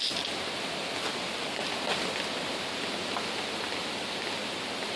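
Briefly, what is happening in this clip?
Steady even hiss with no pitch.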